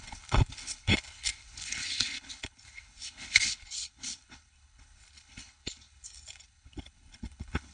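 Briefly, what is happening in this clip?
A soft microfiber helmet bag rustling and sliding as a motorcycle helmet is pulled out of it by hand. A few sharp knocks and clicks are mixed in.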